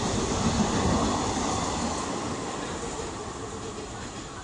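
Express train's passenger coaches running through the station at speed, with wheel-on-rail rumble and rattle. The sound fades steadily as the last coach passes and the train draws away.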